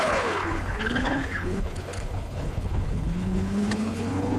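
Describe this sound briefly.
Lexus LFA's 1LR-GUE V10 revving hard in repeated rising and falling sweeps as the car spins with tyres squealing.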